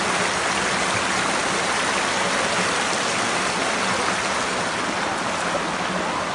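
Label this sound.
stream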